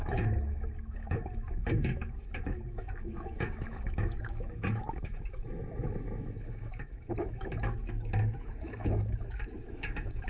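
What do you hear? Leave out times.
Muffled underwater sound of water moving around a submerged camera: a low steady rumble and gurgling, with frequent short clicks and knocks.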